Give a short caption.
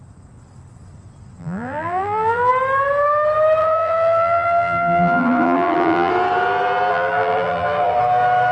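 Federal Signal Thunderbolt 1000T siren with a 4/5-port chopper winding up from a standstill.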